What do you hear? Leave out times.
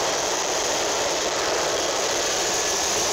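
Small helicopter in flight, heard from inside its cabin: a loud, steady rushing noise with no distinct tone or rhythm.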